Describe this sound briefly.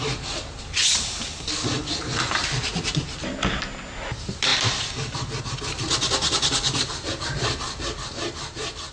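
Pencil scratching on paper in many short, quick strokes.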